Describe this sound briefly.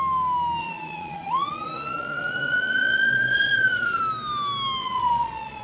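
Airport crash fire truck's siren wailing on the move.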